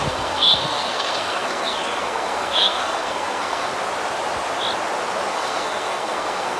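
Woodland ambience: a steady rustle of wind in the trees, with a small bird giving short, high single chirps, four in the first five seconds.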